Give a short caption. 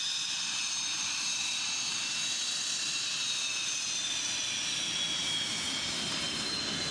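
Hawker Hunter's Rolls-Royce Avon turbojet running as the jet taxis by, a high whine over a steady rush that rises slightly in pitch as it approaches and falls as it moves away.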